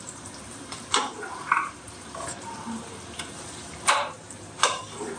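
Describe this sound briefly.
Chilli soya-chunk sauce simmering and bubbling in a nonstick frying pan, a steady sizzle and crackle.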